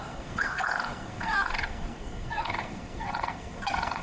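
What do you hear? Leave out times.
Wild turkeys calling.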